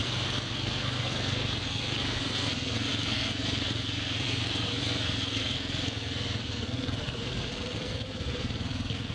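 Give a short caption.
ATV engine running at a steady pitch, with no revving.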